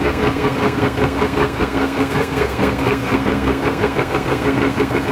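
Graphite pencil shading on paper: quick back-and-forth scratchy strokes in a steady rhythm as the rim of a drawn ellipse is filled in, over a faint steady hum.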